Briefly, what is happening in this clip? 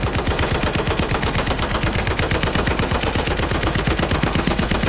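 Machine gun firing one long continuous burst of rapid, evenly spaced shots.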